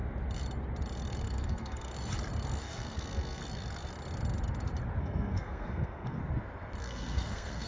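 Penn Authority 5500 spinning reel ratcheting in runs of rapid clicks under the strain of a large hooked catfish, with a pause about four and a half seconds in, over a low wind rumble.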